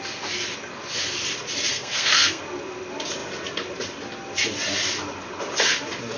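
A series of short, scratchy rubbing sounds, about six over several seconds, coming at irregular intervals.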